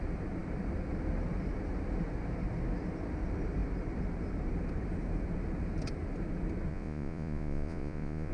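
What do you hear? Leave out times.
Steady low rumble of a car's engine and road noise, picked up by a camera on the dashboard inside the cabin, with a few faint, irregular clicks.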